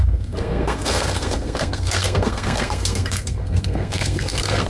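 Plastic packaging crinkling and rustling in irregular bursts as a small item is handled and unwrapped, with a low thump near the start.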